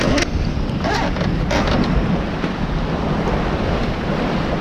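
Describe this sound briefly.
Wind buffeting the microphone and the sea rushing past the hull of a sailboat under way, a steady noise.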